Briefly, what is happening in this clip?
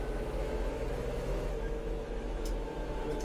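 TÜMOSAN 6065 tractor's diesel engine running steadily at road speed, about 37 km/h, heard from inside the cab.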